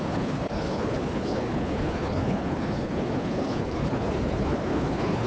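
Steady rushing outdoor ambience of wind and surf, with faint short high bird chirps repeating roughly every second.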